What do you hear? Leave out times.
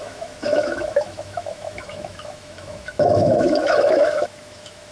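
Underwater pool sound.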